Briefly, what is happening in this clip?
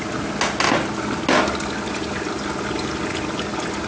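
Petmate Infinity Elite powered water bowl running: steady trickling water over a faint pump hum.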